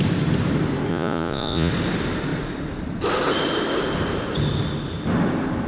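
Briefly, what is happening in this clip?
Scattered thuds of a squash ball and footsteps on a hardwood squash court, with a few short shoe squeaks, echoing off the court's walls.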